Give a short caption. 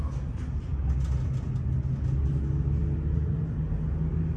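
LVS-86K tram running along the track, heard from inside: a steady low rumble of the wheels and running gear, with a faint whine from the traction drive that slides up and down in pitch and occasional clicks.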